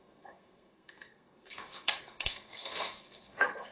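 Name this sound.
glassware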